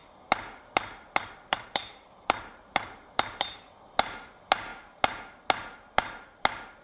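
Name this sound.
hammer on anvil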